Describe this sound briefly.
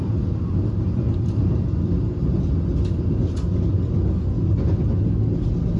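Vande Bharat Express electric trainset running at speed, heard inside the coach.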